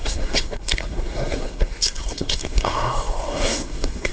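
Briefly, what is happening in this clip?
Close-miked chewing and mouth sounds of someone eating a soft matcha towel-roll crepe cake filled with cream and red beans, with many small wet clicks and smacks.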